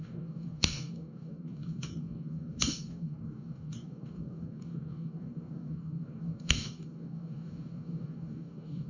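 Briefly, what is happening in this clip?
Small clicks and taps from handling a small FPV drone frame and its parts by hand, four of them sharp and clearly louder, spread over the stretch, with fainter ticks in between. A steady low hum runs underneath.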